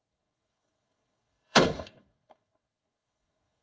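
A single AR-15 rifle shot a little under two seconds in: one sharp crack that dies away over about half a second, followed by a faint tick.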